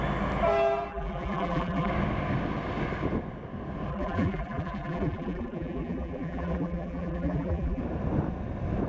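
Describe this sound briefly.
MÁV M41 diesel-hydraulic locomotive pulling away with a freight train.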